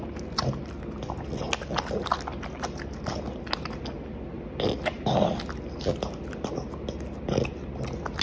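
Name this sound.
dog chewing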